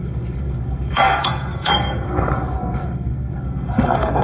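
Metal spoon clinking against a glass mixing bowl while stirring slaw. Three ringing clinks come a little after a second in, and a few softer ones near the end.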